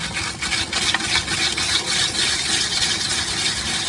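Ice-shaving machine grinding a block of ice into crushed ice for gola: a steady scraping made of rapid fine strokes, with a faint motor hum beneath.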